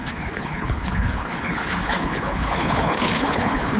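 Street noise while a city bicycle is wheeled along, with faint voices. A little over three seconds in comes one short, loud clatter.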